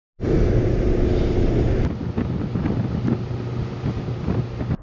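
Motorboat running under power: a steady engine hum and rush of hull and water, with heavy wind buffeting on the microphone. It starts abruptly about half a second in and drops to a quieter level near the end.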